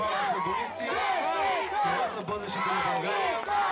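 A group of children shouting and cheering together, many high voices overlapping.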